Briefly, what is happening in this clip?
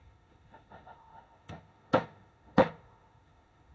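Meat cleaver chopping through grilled bird on a round wooden chopping block.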